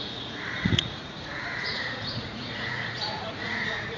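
A series of short, harsh animal calls repeating roughly once a second over steady outdoor background noise, with a single sharp thump about a second in.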